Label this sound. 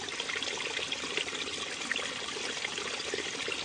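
stream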